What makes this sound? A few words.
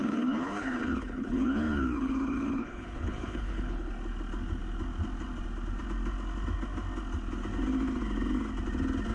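motorcycle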